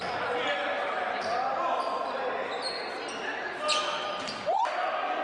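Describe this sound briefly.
Basketball being dribbled and bounced on a hardwood gym court during live play, amid continuous chatter and calls from spectators and players.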